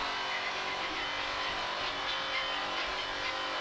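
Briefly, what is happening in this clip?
Corded electric sheep-shearing handpiece running with a steady motor hum as it cuts the fleece off a sheep.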